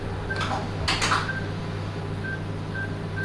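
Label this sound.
patient monitor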